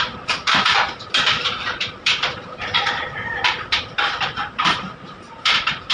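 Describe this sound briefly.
Chickens clucking.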